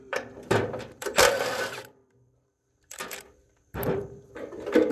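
Cordless impact wrench hammering in a series of short bursts, with a pause about two seconds in, as it runs the nuts off the bolts of a snowblower jackshaft bearing flange.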